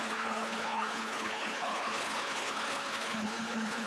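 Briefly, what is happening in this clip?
Cars doing burnouts, engines held at high revs with the rear tyres spinning.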